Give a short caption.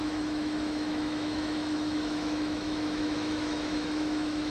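Jet airliner engines running at a steady pitch: one constant hum over an even rush of noise, with no rise or fall.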